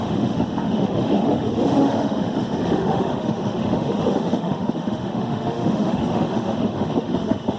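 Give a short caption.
Electric-hauled Indian Railways passenger train passing at speed.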